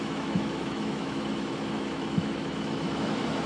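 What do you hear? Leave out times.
Heavy machinery's diesel engine running steadily.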